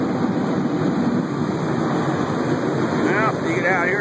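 Steady rushing noise of wind and water, and perhaps the boat's motor, on the deck of a small catamaran under way. A man's voice starts up near the end.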